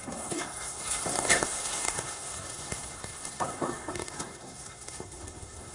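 An egg frying in oil in a stainless steel pan, sizzling steadily, while a metal ladle scrapes and taps against the pan as the egg is folded over into a half-moon pouch. The sharpest taps come about one to one and a half seconds in.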